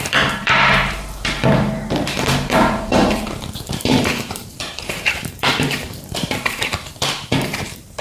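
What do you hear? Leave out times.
Tarot cards being dealt out one at a time onto a table.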